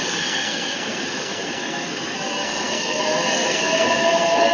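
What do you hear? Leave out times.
Electric multiple-unit train pulling away and accelerating past, its traction-motor whine rising steadily in pitch over rolling and wheel noise.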